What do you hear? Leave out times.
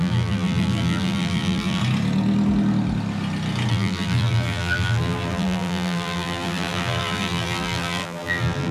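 Straight-piped mini truck's engine and exhaust, heard from inside the cab with the window down, loud as the truck pulls away and accelerates.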